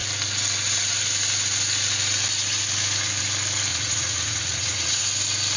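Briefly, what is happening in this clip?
Hot oil sizzling loudly as marinated fish and prawns fry in coconut oil.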